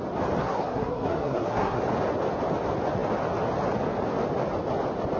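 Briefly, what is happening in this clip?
Wind buffeting the camera's microphone: a steady, loud rushing that rises and falls slightly, with no clear engine note standing out.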